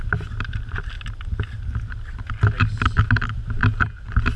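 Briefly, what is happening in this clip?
Footsteps crunching and clattering on a beach of loose rounded stones, with a low wind rumble on the microphone.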